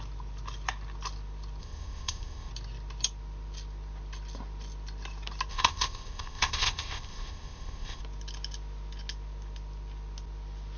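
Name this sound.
CD mechanism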